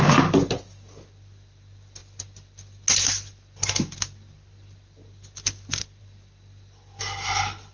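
Irregular sharp clicks and taps, a handful of them spaced over several seconds, from a ferret's claws and teeth on the plastic body and hose of a garment steamer; a short scratchy rustle near the end.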